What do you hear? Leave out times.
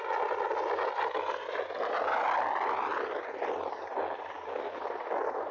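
MV-22 Osprey tiltrotor running loud with its proprotors turning, a dense whooshing roar that sweeps up and down in pitch as the aircraft moves.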